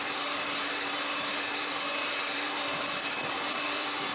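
Electric hand mixer running steadily at a constant speed, its beaters whirring through sponge-cake batter in a glass bowl.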